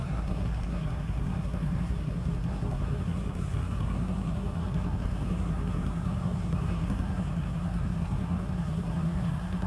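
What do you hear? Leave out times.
Yamaha MT-10's crossplane inline-four running through an Akrapovic exhaust, heard from the saddle.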